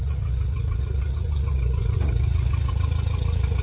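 Mercury outboard motor idling steadily in neutral.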